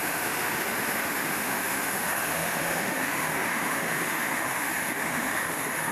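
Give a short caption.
Engine of a self-propelled pistachio shaker-catcher harvester running loud and steady.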